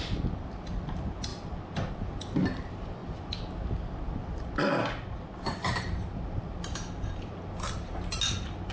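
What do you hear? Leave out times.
Metal spoon clinking and scraping against ceramic bowls while eating, a string of scattered light taps and clicks.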